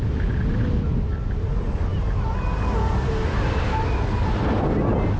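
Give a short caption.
Ride on a Segway Ninebot Max electric scooter: wind buffeting the microphone and road noise, with traffic passing.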